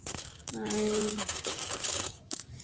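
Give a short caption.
Loose peso coins being counted and sorted by hand on a counter, clinking and sliding against each other in quick irregular clicks and jingles.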